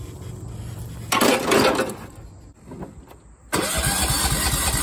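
John Deere riding mower's engine turning over on the starter, a rapid even chugging that begins abruptly about four seconds in. Before it come a low hum and a brief loud rushing noise.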